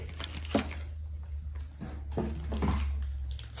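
Packaging crinkling and rustling in short, irregular crackles as hands rummage through a package of wax melt samples, over a low steady hum.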